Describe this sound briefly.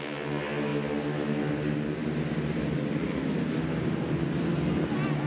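Racing sport motorcycles running at high revs, their engine pitch repeatedly rising and falling through the gears as the bikes go past.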